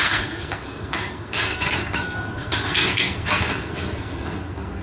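Children's toys being handled: small toy pots, bowls and cars clattering and knocking together and on the floor, in several short separate clatters.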